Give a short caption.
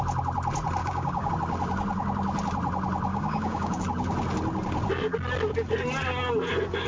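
Police patrol car siren sounding a fast, rapidly repeating warble during a pursuit, picked up by the cruiser's dashcam over the car's engine.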